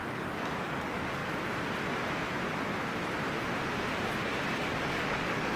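Steady rushing noise with no distinct events, growing slightly louder toward the end.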